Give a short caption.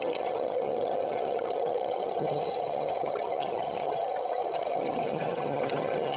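A scuba diver's regulator breathing underwater, heard muffled through the camera housing.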